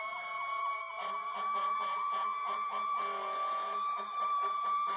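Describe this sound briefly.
Several fire-truck sirens sounding at once as the vehicles pass close.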